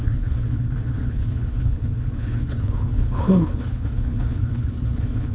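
A woman's short wordless 'ooh' with falling pitch about three and a half seconds in, over a steady low room rumble.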